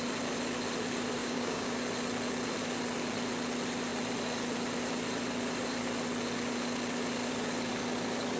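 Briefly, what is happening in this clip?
Fire apparatus engine and pump running steadily while supplying a hose line: a constant drone with a hiss over it.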